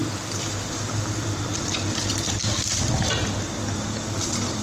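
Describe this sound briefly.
A pot of chicken-bone vegetable soup boiling at a steady bubble.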